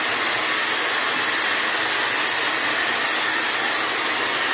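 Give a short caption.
Coshare Essence Ring hair dryer running steadily on low fan speed and medium heat: an even rush of air with a faint steady whine.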